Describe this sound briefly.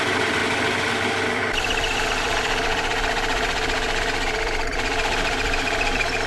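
Pillar drill switched on, its motor running with a steady hum, while an 86 mm toothed hole saw cuts through 18 mm plywood.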